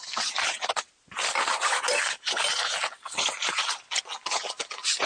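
A grill cover rustling as it is pulled off an offset smoker: a string of short, scratchy swishes with a brief pause a little after a second in.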